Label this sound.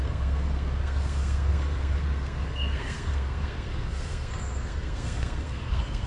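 traffic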